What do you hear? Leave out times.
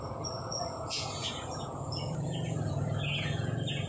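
Small birds chirping in many short, scattered calls over a steady low hum.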